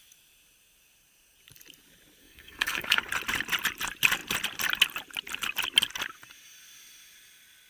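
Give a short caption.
Scuba diver breathing underwater through a regulator.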